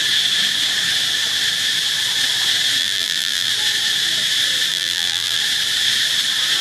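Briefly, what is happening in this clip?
Steady chorus of insects, a continuous shrill drone held at a couple of pitches.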